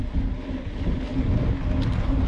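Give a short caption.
Mountain bike rolling along a dirt trail: tyre rumble and wind on the camera microphone, with a steady hum underneath and occasional knocks as the bike goes over bumps.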